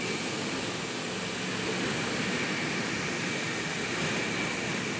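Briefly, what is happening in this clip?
Heavy construction machinery running steadily.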